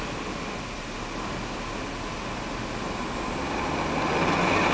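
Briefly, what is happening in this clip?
Personal watercraft engine running steadily, heard with wind on the microphone.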